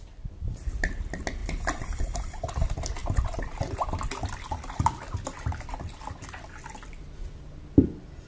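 Water poured from a clay jug, splashing into a bowl for several seconds, then one knock near the end as the jug is set down on the concrete floor.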